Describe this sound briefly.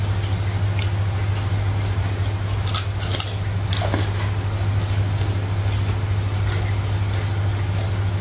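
A steady low hum, with a few light clinks of plates, bowls and spoons as people eat a meal by hand.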